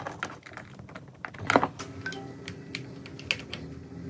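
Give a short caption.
Scattered clicks and rustling as hands plug motorcycle wiring connectors together.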